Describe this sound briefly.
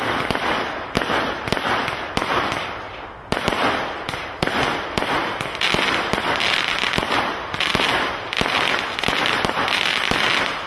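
Hallmark Witches Tongue firework barrage firing.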